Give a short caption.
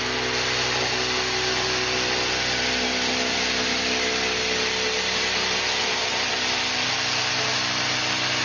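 Electric jigsaw cutting curves through a board, its motor and reciprocating blade running steadily.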